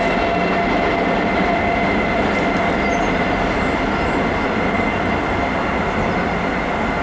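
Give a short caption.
Distant train hauled by steam locomotive 5519, rolling along the line with a steady rumble and a faint high ring, slowly fading as it moves away.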